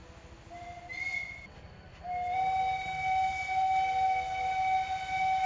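Steam whistle of the Mak Itam E1060 steam locomotive: a short blast about half a second in, then one long, steady blast that stops at the very end.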